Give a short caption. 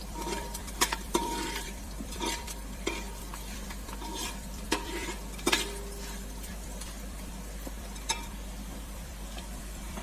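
Whole spices, curry leaves and green chilli sizzling in hot oil in a large aluminium pot, stirred with a slotted steel spoon that scrapes and clinks against the pot. The spices are being tempered, fried until they crackle and give off their aroma.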